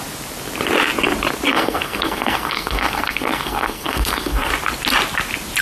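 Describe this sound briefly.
Close-miked crunching and chewing of nacho tortilla chips. A few faint clicks come first.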